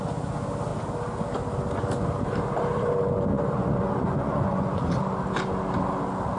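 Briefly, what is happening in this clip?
Robinson R66 helicopter flying overhead.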